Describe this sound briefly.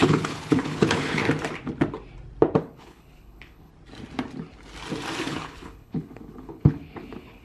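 Plastic shopping bag and packaging crinkling in several spells as items are handled and unpacked, with a few sharp knocks in between.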